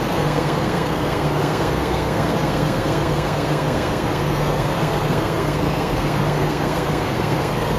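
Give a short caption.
Small fountain jets splashing into stone ponds, a steady rain-like hiss of falling water, with a steady low hum under it.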